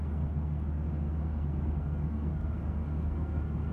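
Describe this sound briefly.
Jet airliner in flight heard from inside the cabin beside a turbofan engine: a steady low hum under a constant rush of air.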